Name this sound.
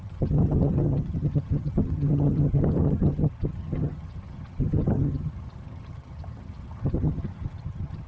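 wind noise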